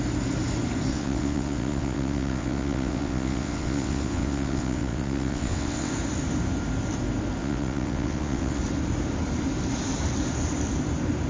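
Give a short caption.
A ferry's engines running with a steady low rumble.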